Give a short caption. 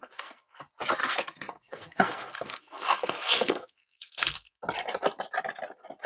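Cardboard and plastic card packaging being torn open and handled: a run of irregular rustles, scrapes and tearing sounds with short pauses between them.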